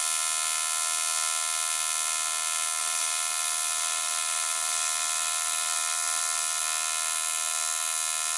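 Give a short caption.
AC TIG welding arc on thin aluminium, buzzing steadily as the weld is run.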